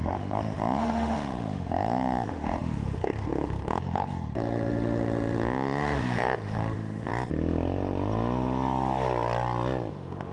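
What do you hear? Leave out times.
Single-cylinder four-stroke sport quad engine running hard under load, revving up and dropping back again and again as the quad accelerates, shifts and slows for corners.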